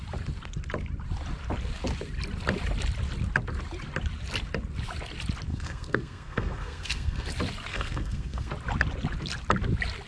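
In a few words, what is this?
water lapping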